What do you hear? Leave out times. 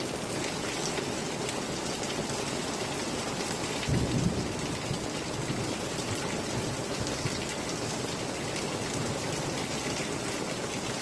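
Steady rain falling on dense foliage and a covered roof, an even hiss of drops.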